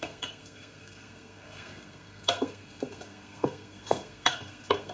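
A quiet stretch, then a run of light, uneven clinks and knocks of kitchen utensils on steel vessels.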